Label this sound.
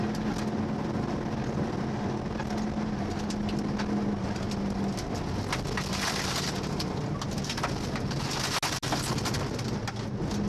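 rally car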